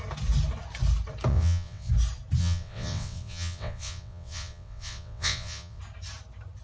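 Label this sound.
footsteps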